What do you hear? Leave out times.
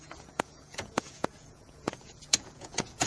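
Irregular sharp clicks and metallic taps of hand work in a car engine bay, as a gloved hand handles a hose and its spring clamp around the EGR valve. Underneath is a faint low hum.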